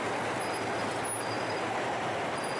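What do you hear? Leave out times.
Steady, loud noise of a column of vehicles passing close by on the road, engines and tyres running together.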